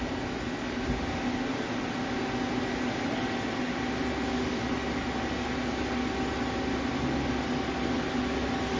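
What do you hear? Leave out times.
Hyundai Wia L300MSC CNC turning center powered up and running: a steady machine hum made of several held tones.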